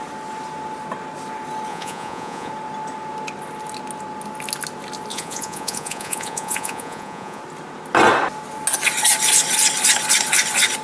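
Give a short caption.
A metal spoon stirring honey into a jerk spice rub in a stainless steel mixing bowl: a sharp knock.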